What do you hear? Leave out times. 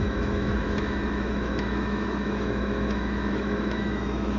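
ABsuper rechargeable blackhead vacuum running with its nozzle on the skin of the nose: a steady electric hum from its small suction pump as it draws out blackheads and excess oil, with a few faint clicks.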